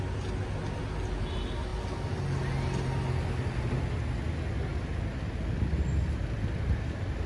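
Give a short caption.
City street traffic at an intersection: cars and vans running and idling in a steady low rumble.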